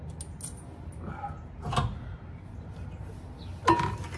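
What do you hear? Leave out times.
Metal parts and hand tools clinking and knocking under a car as its transmission is being removed.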